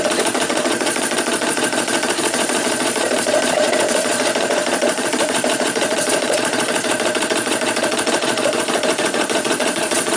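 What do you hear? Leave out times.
Vintage Doll tinplate live-steam engine running, with a steady rapid hiss and chuff of steam.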